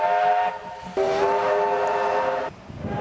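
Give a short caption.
Victorian Railways steam locomotive chime whistle sounding a string of long blasts, several notes at once, with abrupt breaks between blasts. Under the longest middle blast comes the chuff of the locomotive's exhaust and rail noise.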